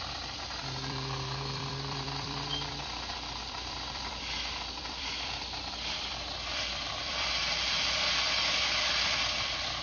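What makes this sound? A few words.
toy motor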